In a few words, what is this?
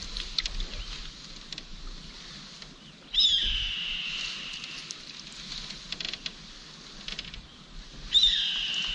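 bird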